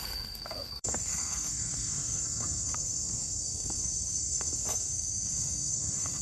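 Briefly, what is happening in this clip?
A rooster crowing over a steady, high insect buzz of crickets or cicadas.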